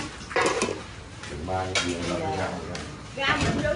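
Metal pot lids and dishes clattering, with a sharp knock about half a second in and another near the middle, over people talking.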